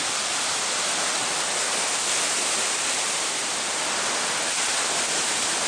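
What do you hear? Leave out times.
Ocean surf breaking and washing up a sandy beach: a steady, loud hiss of water and foam that swells and fades in slow surges as each wave comes in.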